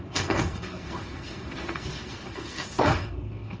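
A few knocks: two light ones about half a second in, then a single sharp, much louder knock about three seconds in.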